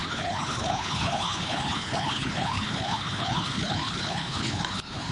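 A siren sounding in quick rising whoops, about four a second, over the steady noise of jammed road traffic; the whoops fade toward the end. A brief click comes just before the end.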